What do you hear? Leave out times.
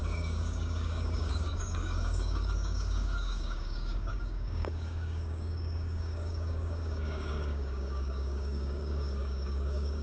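Heavy diesel engines of a dump truck and a Komatsu bulldozer running under load, a steady deep rumble.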